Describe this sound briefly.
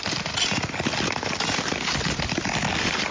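Ice skate blades gliding and scraping over natural lake ice: a continuous scraping hiss full of small crackles.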